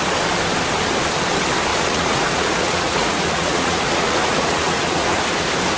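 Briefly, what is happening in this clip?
Waterfall and shallow river rapids rushing over rocks: a steady, unbroken rush of water.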